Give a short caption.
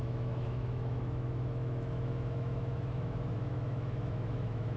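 Cammed 2013 Chevrolet Silverado with a Stage 2 BTR cam and cat-deleted aftermarket exhaust accelerating hard under full throttle in a rolling pull from 75 mph, heard from inside the cab.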